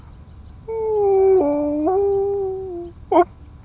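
Dalmatian puppy howling with a frisbee held in its mouth: one drawn-out call of about two seconds that dips in pitch midway and steps back up, then a short sharp yelp near the end.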